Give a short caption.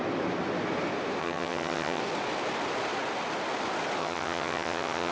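E2 series Shinkansen passing through the station at high speed.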